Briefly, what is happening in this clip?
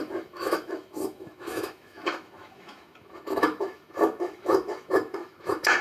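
Large steel tailor's shears snipping through a double layer of fabric.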